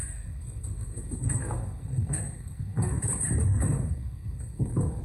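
Fencers' footsteps on a wooden sports-hall floor: a scatter of dull thuds and shuffles as they step and move during a bout, bunched most heavily a little past the middle.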